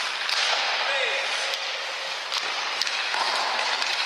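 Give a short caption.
Ice hockey practice on the rink: a steady scraping wash of skate blades on the ice, broken by many sharp cracks of sticks and pucks, with indistinct voices underneath.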